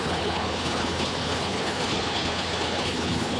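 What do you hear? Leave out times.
Cabin noise of a Cessna 172SP in flight: its four-cylinder Lycoming engine and propeller running steadily under a rush of wind, the pitch shifting slightly a few times, heard from inside the cockpit.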